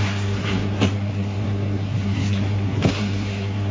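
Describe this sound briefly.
Steady low hum of commercial kitchen machinery, with scattered clicks and rustles as fries, plastic takeaway trays and flatbread are handled on a steel counter.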